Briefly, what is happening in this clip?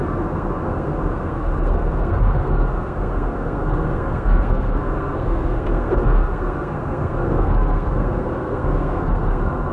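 Car driving at road speed, heard from inside.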